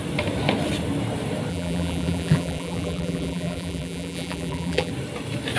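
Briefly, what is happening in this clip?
Fish soup broth simmering in an aluminium wok, a steady soft bubbling hiss, with a few small clicks scattered through it.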